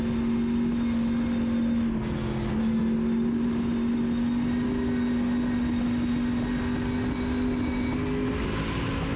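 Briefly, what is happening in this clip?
Corvette race car's V8 at full throttle, heard from inside the cabin.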